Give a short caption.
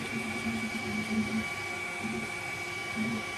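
FYSETC Voron Trident CoreXY 3D printer running a print.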